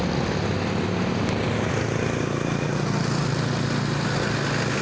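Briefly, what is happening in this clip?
Road traffic.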